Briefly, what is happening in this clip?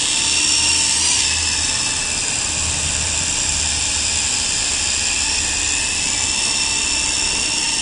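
Volitation 9053 toy RC helicopter in flight: the high electric whine of its motors and spinning rotors, steady in loudness, with the pitch wavering slightly as the throttle is worked.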